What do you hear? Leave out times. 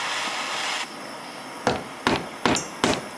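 A propane torch flame hisses steadily on a seized brake bleeder in a rusty caliper.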